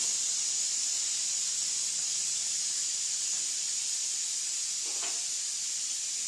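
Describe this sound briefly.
Oil sizzling in a kadai on a gas stove as food is fried and stirred.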